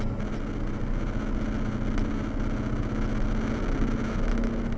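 Rock truck's diesel engine running steadily under a heavy load, heard from inside the cab, with a low, even hum; a slightly higher hum joins in about four seconds in.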